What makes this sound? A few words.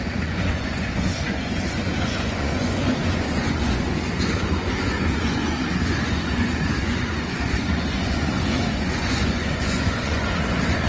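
freight train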